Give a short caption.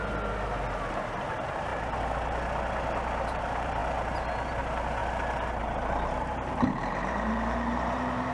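1986 Freightliner FLC-64T dump truck's Caterpillar 3406 inline-six diesel running, its pitch shifting a few times.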